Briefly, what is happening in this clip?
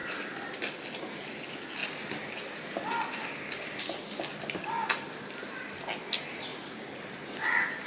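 Fingers picking at a crisp fried hilsa fish and working it into rice on a plate: scattered soft clicks and taps of fingers against the plate.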